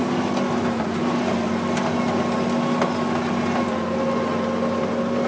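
1942 Dodge WC21 weapons carrier's flathead straight-six engine running at a steady pitch as the truck drives off-road, with a few light knocks and rattles.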